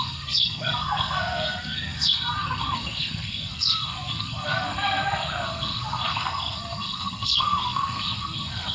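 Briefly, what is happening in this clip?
Rural birdsong.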